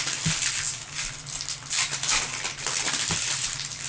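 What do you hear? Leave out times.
Trading-card boxes and packs being handled and opened: irregular crinkling and rustling of wrappers with many light taps and clicks, over a steady low hum.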